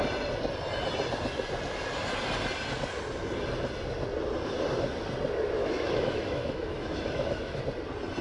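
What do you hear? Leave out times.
EP20 electric locomotive and its train of passenger coaches passing on the track.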